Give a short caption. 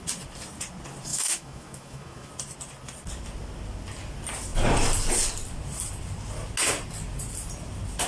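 Scattered clicks and knocks of a metal-legged camera tripod being handled and set up: leg latches snapping and the legs knocking together, with a louder clatter late on.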